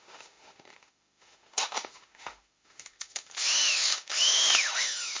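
Cordless drill run in two short bursts, its motor whine rising and falling each time, while a quarter-inch steel rod is being chucked up in it. Some handling clicks come first.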